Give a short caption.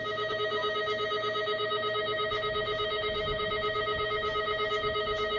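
Electric platform departure bell ringing continuously with a fast, even trill.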